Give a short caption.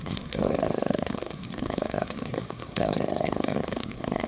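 A cat purring.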